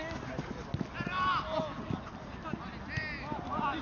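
Football players shouting and calling to each other during play, with a few sharp thuds of the ball being kicked and running footsteps on artificial turf; the loudest thud comes about a second in.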